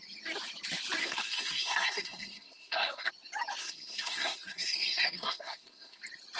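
Water splashing in a swimming pool as children play, with short high-pitched shouts and squeals.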